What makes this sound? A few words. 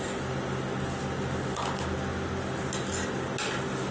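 spatula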